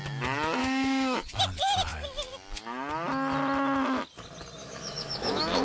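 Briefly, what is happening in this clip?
Cattle mooing.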